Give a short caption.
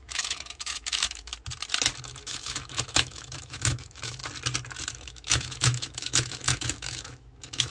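Plastic parts of a Tobot transforming car-robot toy clicking and clacking as they are twisted, folded and snapped from car into robot form: a dense, irregular run of small clicks.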